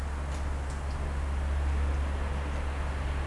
Güldenhofer Ufer, Baumschulenweg, Berlin - under bridge, trains passing
Berlin, Baumschulenweg, under S-Bahn bridge, trains passing by
(Sony PCM D50, DPA4060)